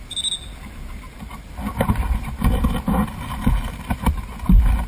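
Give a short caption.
Wind buffeting an outdoor camera microphone, an uneven low rumble that rises and falls in gusts.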